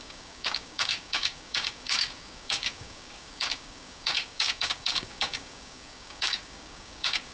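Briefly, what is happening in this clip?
Computer keyboard keystrokes, faint and in short bursts with pauses between them, as numbers are typed in.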